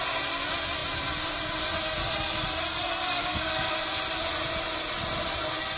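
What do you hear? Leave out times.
7-inch FPV quadcopter's brushless motors and propellers whining steadily while it hovers just above the ground, several pitches wavering slightly as the motors hold it in place.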